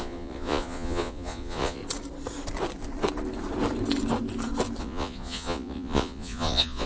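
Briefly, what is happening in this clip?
Close-miked chewing and crunching of icy chunks coated in green powder, full of crisp crackles, with a metal spoon now and then scraping the plastic bowl.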